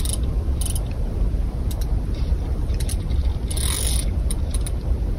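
Fishing reel clicking in short, irregular bursts, with a longer rasp about three and a half seconds in, while a heavy fish keeps the rod bent; a steady low rumble runs underneath.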